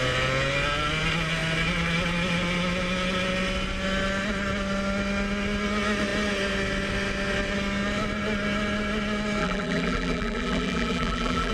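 Club100 115cc TKM two-stroke kart engine running hard, heard from onboard. Its note climbs quickly about a second in as the kart picks up speed, then rises slowly and steadily, and falls away near the end.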